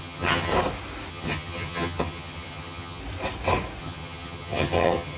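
Kitchen knife slicing cherry tomatoes and knocking on a wooden cutting board: about six soft, irregular knocks.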